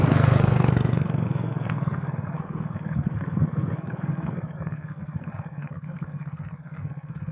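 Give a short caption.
Small motorbike engine running steadily under way, with road and wind noise.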